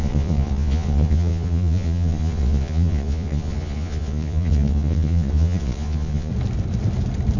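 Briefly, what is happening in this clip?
Steady road and tyre rumble inside a car cabin at motorway speed on a wet road.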